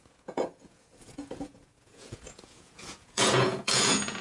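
Steel open-end wrenches clinking against each other and the metal, with a few light clicks and then two loud rattling clatters close together near the end.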